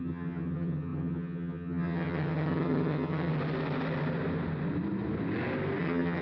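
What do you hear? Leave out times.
Monster trucks' supercharged V8 engines revving hard and racing, loud throughout.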